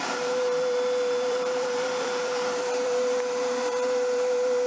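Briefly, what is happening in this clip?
Vacuum cleaner running with a steady whine over a rushing noise.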